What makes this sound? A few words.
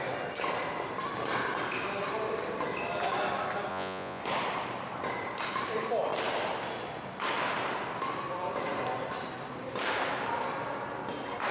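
badminton racket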